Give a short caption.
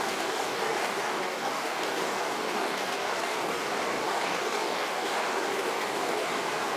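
Shallow river rapids rushing and splashing over boulders: a steady, even rush of water with no let-up.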